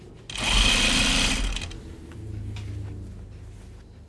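Juki sewing machine stitching in one quick burst of about a second, run to secure the layers before sewing them in. A lower, quieter hum follows and fades.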